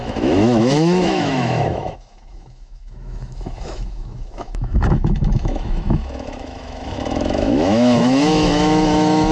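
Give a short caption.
Enduro dirt bike engines revving up and down over and over.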